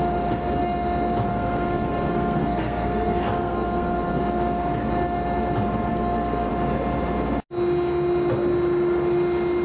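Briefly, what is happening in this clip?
Woodworking copy-lathe machinery running steadily: a continuous mechanical drone with a steady whine at two pitches.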